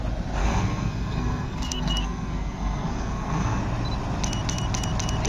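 A motor vehicle's engine running with a steady low rumble. A few sharp clicks with a short high beep come about one and a half seconds in, then a quick run of them near the end.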